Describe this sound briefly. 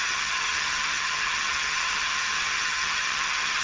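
Steady rush of airflow over a wing-mounted camera in flight, mixed with the even drone of a light aircraft's engine.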